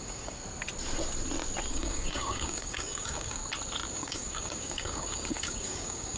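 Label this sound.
insect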